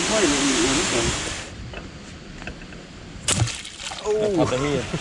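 Low voices over a steady hiss that stops suddenly about one and a half seconds in. A little before three and a half seconds in comes a single sharp snap, a bowfishing bow being shot at a carp, then low talk again.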